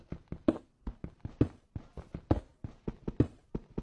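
A steady run of sharp knocks or thuds, about three a second.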